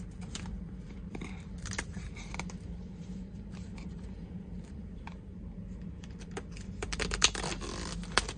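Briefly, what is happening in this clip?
Fingers and long nails handling a shrink-wrapped camera box: a few sharp nail clicks against the plastic wrap.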